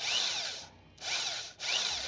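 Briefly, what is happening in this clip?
Electric hand drill boring into a broken exhaust stud in a motorcycle cylinder head. It runs in four spurts.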